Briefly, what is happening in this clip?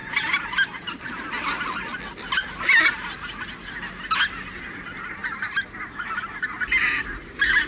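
A small flock of white-fronted geese giving flight calls up close, many short honking calls in quick, overlapping bursts.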